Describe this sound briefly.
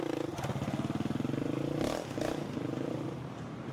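Enduro motorcycle engines revving up and down as the bikes ride a forest trail.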